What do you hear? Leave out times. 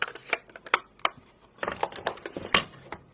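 A run of sharp plastic clicks and taps: a clear acrylic stamp block and a plastic ink pad case being handled and set down on a desk.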